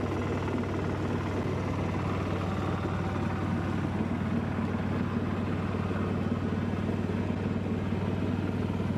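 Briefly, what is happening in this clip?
Westwood D1200 diesel ride-on mower running steadily while it cuts long grass with its 36-inch deck, blades engaged.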